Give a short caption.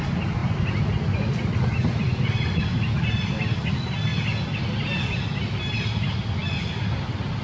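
Birds chirping in short high-pitched calls in the trees over a steady low outdoor rumble.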